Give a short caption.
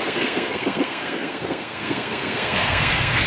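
Boeing 787-10 airliner rolling out on the runway just after touchdown.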